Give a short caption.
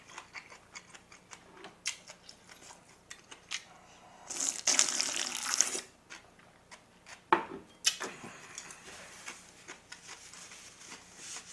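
Eating sounds: scattered clicks of chopsticks and dishes.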